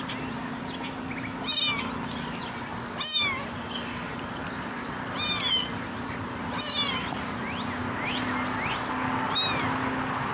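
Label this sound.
kitten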